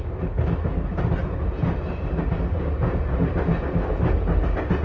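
Moving passenger train heard from inside a sleeping-car compartment: a steady low rumble with irregular clicks and knocks of the wheels over rail joints.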